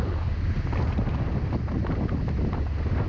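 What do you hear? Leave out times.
Wind buffeting the microphone on the open deck of a rescue vessel under way at sea, over a steady low rumble from the boat and the sea.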